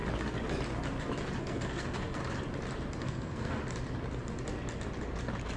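Indoor station concourse ambience: a steady low hum under continuous noise, with many small clicks and footsteps on top.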